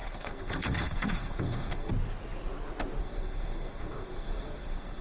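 A cluster of sharp knocks and taps in a canoe, loudest about half a second in, followed by a few fainter taps.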